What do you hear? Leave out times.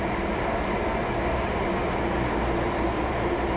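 Singapore MRT train in motion heard from inside the carriage: a steady deep rumble of wheels and running gear with a constant motor whine over it.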